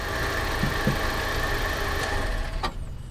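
Car engine running steadily, then dying away, followed by a single sharp click.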